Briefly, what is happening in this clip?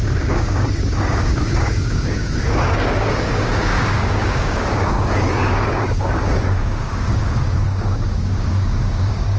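Heavy wind buffeting the microphone of a camera mounted on a floatplane ultralight trike's wing during an engine-off glide, a steady low rumble with gusts that rise and fall.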